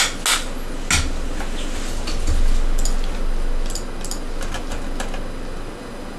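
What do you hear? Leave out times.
Computer keyboard keys being struck in a few short, separate clicks rather than steady typing.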